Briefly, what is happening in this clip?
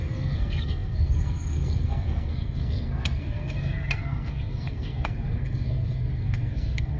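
Small birds chirping and calling in short, quick notes, with a few sharp clicks from a hand tool working the soil and a steady low hum underneath.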